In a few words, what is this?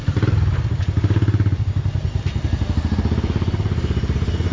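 engine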